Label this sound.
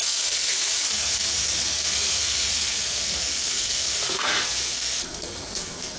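frying food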